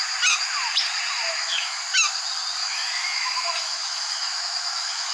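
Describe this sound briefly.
A South American cardinal (Paroaria) singing.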